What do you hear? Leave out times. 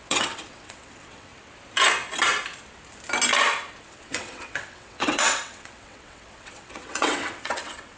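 Rusty iron tools and scrap clinking and scraping against one another as a gloved hand rummages through a wooden crate of them, in short irregular spells with brief pauses between.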